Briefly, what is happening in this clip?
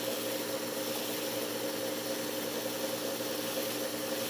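Belt of a Work Sharp Ken Onion Edition knife sharpener with Blade Grinding Attachment running with a steady motor hum, while the steel spine of a paring knife is ground on its coarse 120-grit belt to rebuild a broken tip. The grinding hiss comes in passes.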